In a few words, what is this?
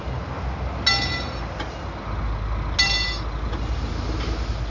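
crossing bell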